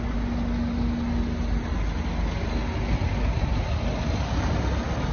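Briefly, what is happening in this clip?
Mixed city road traffic with red London buses and cars driving past: a steady rumble of engines and tyres that swells as vehicles go by.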